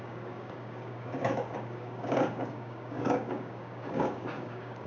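Scissors cutting away the excess quilt batting around a sewn seam: four rasping cuts about a second apart.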